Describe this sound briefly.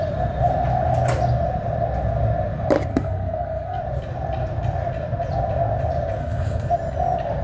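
Scattered sharp clicks and taps of a plastic box and glass jars being handled.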